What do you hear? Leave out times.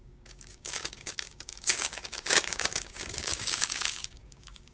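Foil Donruss Optic basketball card packs being torn open and their wrappers crinkled, with the cards handled in between.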